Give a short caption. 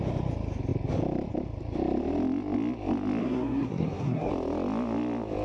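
Dirt bike engine on a motocross track, revving up and dropping back again and again as the rider accelerates through the gears and backs off for corners.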